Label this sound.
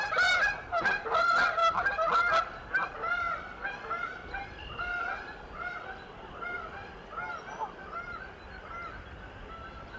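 goose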